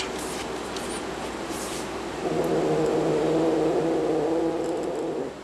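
A kitten growling low and steady for about three seconds, starting a little over two seconds in, guarding a cockroach it has caught as its prey. A few light scuffling clicks come before it.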